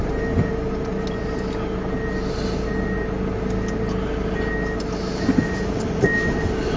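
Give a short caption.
Scania 164L heavy-haulage tractor unit, a 16-litre V8, running slowly with a steady drone as it pulls a long low-loader trailer past.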